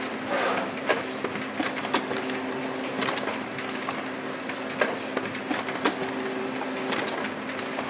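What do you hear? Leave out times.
Sheets of printer paper being handled and folded by hand, with crisp crackles and rustles, over a steady hum.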